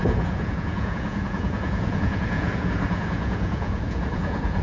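Running noise of a Hankyu 1000 series electric train at speed, heard from inside the front car: a steady low rumble with a faint steady high tone. An oncoming train passes on the next track at the start, with one brief thump about a quarter second in.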